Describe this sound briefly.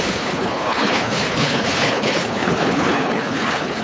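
Double-stack intermodal freight train's well cars rolling past close by: a steady noise of steel wheels on rail, broken by irregular clicks of wheels over rail joints.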